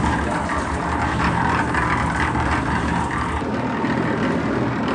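Motor-driven rotating steel drum mixer running with a steady mechanical hum as the food tumbles inside the drum.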